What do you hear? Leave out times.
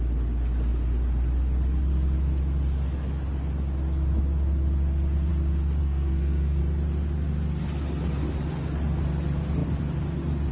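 A WWII Willys Jeep's four-cylinder engine, heard from the driver's seat as the Jeep drives through a flooded channel. The engine runs steadily with a deep rumble.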